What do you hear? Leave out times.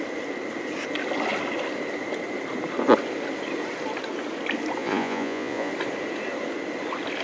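Shallow creek water sloshing and splashing around a person's legs as she wades in.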